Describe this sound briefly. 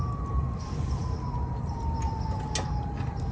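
Wood fire burning in a Camp Chef steel camp stove: a low rumble with scattered sharp pops and crackles.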